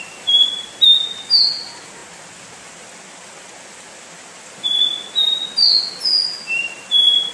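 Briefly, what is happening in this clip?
Caboclinho, a Sporophila seedeater, singing.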